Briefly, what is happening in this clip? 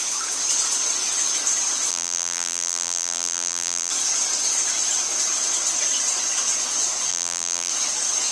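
Steady rush of running water with a thin, steady high-pitched whine over it.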